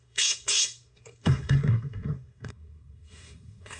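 Two short bursts of compressed air hissing from an air-compressor blow gun pressed into an aerosol can's valve, about a third of a second apart, recharging the can with air. About one and a half seconds in comes a louder clatter of handling, then a single click.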